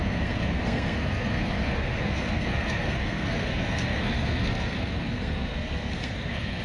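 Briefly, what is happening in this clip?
Cabin noise of a Hokkaido Shinkansen bullet train running on the line, heard from inside the passenger car: a steady low rumble of wheels on rail with a faint steady high whine.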